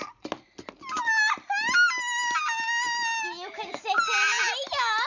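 A person's voice putting on a long, drawn-out wail of crying, acted tantrum crying for a doll character being refused a toy. A few sharp clicks about half a second in.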